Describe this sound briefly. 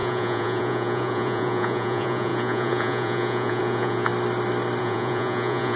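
Steady low electrical hum of a reef aquarium's pumps.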